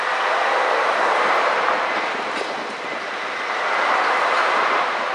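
Steady road and wind noise of a car driving slowly, heard from the car's camera, swelling and easing slightly in level.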